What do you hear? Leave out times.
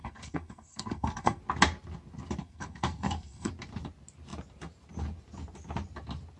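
Quick irregular clicks and scratches of a screwdriver and copper wire being worked into the screw terminals of a home distribution board's neutral bar and circuit breakers.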